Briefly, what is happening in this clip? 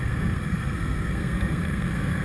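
Steady wind rush and buffeting on an action camera's microphone in paraglider flight.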